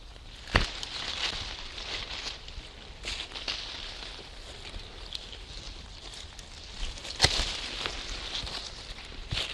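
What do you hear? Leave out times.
Hand pruning shears snipping through young shoots on a fruit tree, with leaves rustling as the branches are handled.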